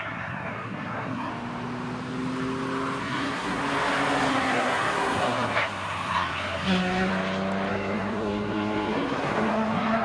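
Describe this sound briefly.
BMW car engines running hard on a race track as the cars go past.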